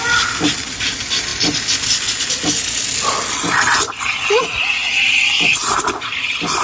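Calphalon espresso machine's steam wand hissing steadily as it steams milk in a stainless-steel pitcher, with a higher-pitched screech from about four seconds in, lasting nearly two seconds.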